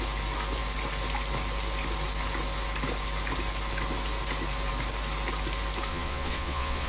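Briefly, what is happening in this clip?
Night insect chorus: a steady high hiss with scattered faint clicks throughout.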